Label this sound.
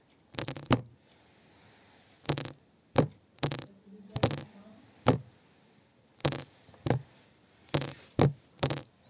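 moose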